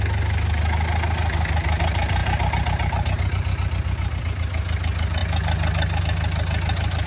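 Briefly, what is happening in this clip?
Mitsubishi 4DR5 four-cylinder diesel engine running steadily on a stand, with a fast, even firing rhythm.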